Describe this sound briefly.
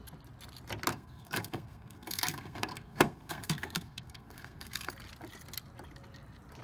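A bunch of keys on a key ring jangling, with scattered short metallic clicks and jingles as they are handled at a car's door lock.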